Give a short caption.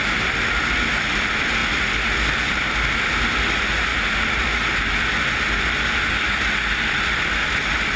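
Ski-Doo MXZ 800 two-stroke snowmobile running at trail speed.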